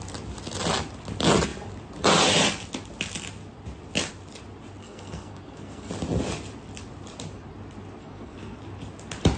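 Plastic packaging crinkling and crunching in irregular bursts as a dog tears and chews at it; the loudest burst comes a little over one and a half seconds in, with a sharp snap near the end.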